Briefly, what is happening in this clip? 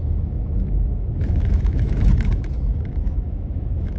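A car driving: a steady low rumble of engine and road noise.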